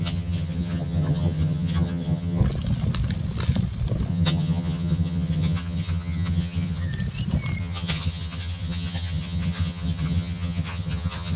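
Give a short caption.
Steaks sizzling on a wire grill over a wood campfire, with the fire crackling and giving a few sharp pops.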